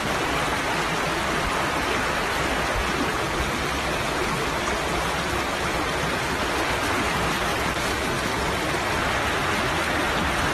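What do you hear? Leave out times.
A small creek running steadily over rocks, an even rushing sound.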